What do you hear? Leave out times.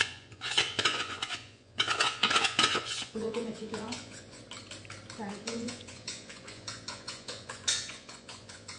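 A spoon knocking and scraping on kitchen bowls, many sharp irregular clinks as chopped coriander and mint are scraped out.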